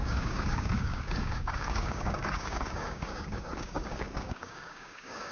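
Wind buffeting the camera microphone while a mountain bike runs fast down a rocky dirt trail, with tyre noise and scattered knocks and rattles from the bike over roots and stones. The low wind rumble drops away near the end as the bike slows.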